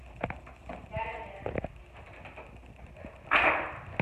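A front door being worked: a few sharp clicks and knocks from the handle and lock, then a short rush of noise about three and a half seconds in. A faint voice is also heard.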